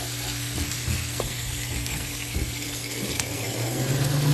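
Breaded chicken tenders frying in oil in a pan on a gas burner: a steady sizzle. A low hum underneath grows louder near the end.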